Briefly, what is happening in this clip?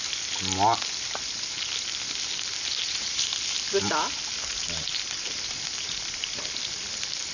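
Chicken frying in a seasoned iron paella pan over a wood fire.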